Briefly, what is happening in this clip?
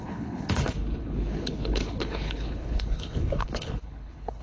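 BMX bike ridden on a concrete skatepark: tyres rolling on concrete.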